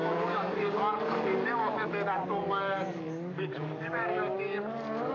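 Several folkrace cars' engines revving hard together, each rising in pitch through a gear and dropping back as it shifts.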